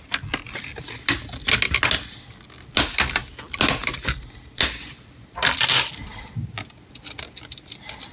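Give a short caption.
Plastic screen bezel of an Acer C720 Chromebook being prised off by hand.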